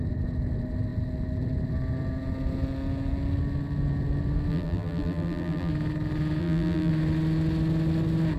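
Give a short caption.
Yamaha RXZ's 135 cc two-stroke single engine running flat out at high speed on the highway, its pitch climbing slowly as it gains speed, with heavy wind rush over the microphone.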